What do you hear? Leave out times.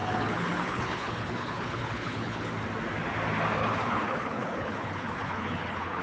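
Street traffic with a car engine running at a steady low hum.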